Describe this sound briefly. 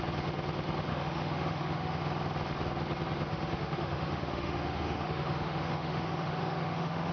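Aquatic weed harvester's engine running steadily and loudly.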